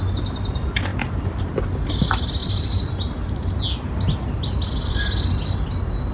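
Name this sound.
bird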